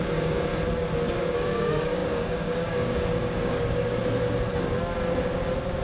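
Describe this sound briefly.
Brushless motors and propellers of a ZMR 250 racing quadcopter whining steadily, heard through the GoPro Session mounted on it. The pitch wavers up and down as the throttle changes in flight.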